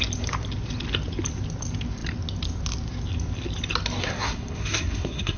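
Close-miked chewing of crab cake and pasta: soft wet mouth clicks and smacks, scattered irregularly, over a low steady room hum.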